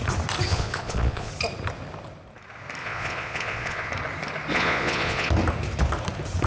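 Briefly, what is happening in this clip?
Table tennis ball clicking off rackets and table in several quick doubles rallies, with a few louder hits. Voices and a stretch of clapping come between points.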